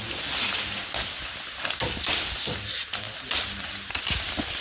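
Bamboo leaves and stems rustling as a long bamboo stalk is pulled and handled, with about five sharp cracks and knocks spread through.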